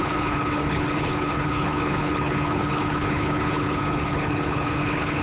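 Bell OH-13 Sioux helicopter in flight, heard from inside the cockpit: the piston engine and rotor give a steady, loud drone, with a constant whine running over it.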